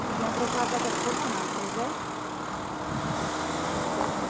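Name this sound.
level crossing bell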